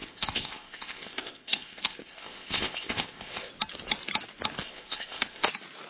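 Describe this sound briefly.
Irregular clinks and knocks of metal climbing hardware and boots on rock as a stream climber moves over the rocks.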